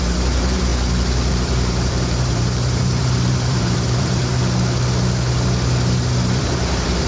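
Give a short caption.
A B-25 Mitchell's two Wright R-2600 Cyclone radial engines running with propellers turning, a loud steady drone with a low, uneven throb, heard from inside the cockpit.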